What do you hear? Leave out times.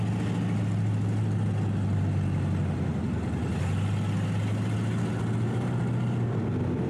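Lifted mud truck engines.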